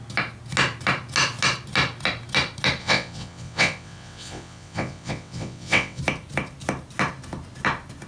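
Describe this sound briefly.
Knife cutting through a dry, crumbly Lush bubble bar and striking the wooden cutting board.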